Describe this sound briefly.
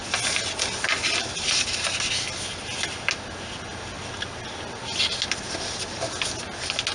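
Sheet of origami paper being folded by hand: scattered crinkles, rustles and creasing sounds as the flaps are narrowed and inside-reverse folded. They come in irregular spells with quieter gaps between.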